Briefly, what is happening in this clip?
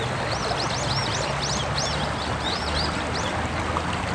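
Water of a shallow river riffle running over rocks: a steady rushing, babbling flow.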